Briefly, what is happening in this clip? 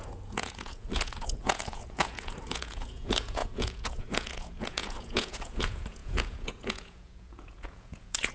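Close-miked chewing of raw basmati rice: dense, rapid crunching of the hard dry grains between the teeth, with three short pauses.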